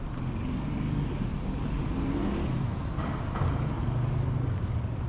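Street traffic: a motor vehicle running close by with a steady low engine rumble.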